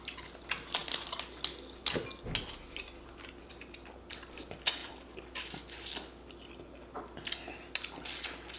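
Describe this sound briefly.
Close-up eating of snow crab legs: shell pieces cracked and snapped by hand, meat pulled from them, and chewing. The sound comes as irregular crackling clicks and short bursts.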